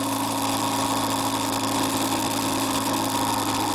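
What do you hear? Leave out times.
Motorcycle engine running steadily at highway cruising speed, with wind rushing over the bike-mounted microphone.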